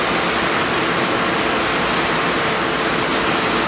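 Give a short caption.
PP raffia split-film extrusion line running: a steady, even machine noise with a couple of steady hum tones under it.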